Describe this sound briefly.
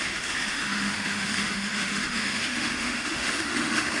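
Battery-powered Plarail toy train (Hiro, a D51-style steam locomotive) running laps on plastic track: a steady motor and gear whir with wheel rattle.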